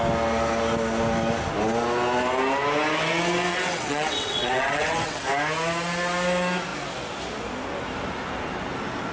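Car engines revving hard on a street, the pitch climbing and falling again several times for about seven seconds. After that the sound drops to steady traffic noise.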